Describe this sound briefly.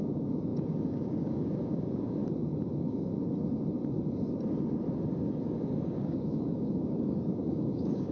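Steady, deep engine and airflow noise inside the cabin of an Airbus A320 climbing after takeoff, even in level with no changes.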